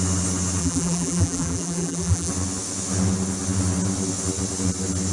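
Flow-through ultrasonic cleaning bath (ultrasonic shower) running: a steady buzzing hum with a hiss on top, from the ultrasonic system and liquid-circulation pump as water streams into the tank.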